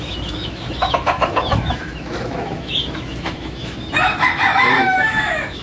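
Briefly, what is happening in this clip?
Gamefowl roosters crowing and clucking.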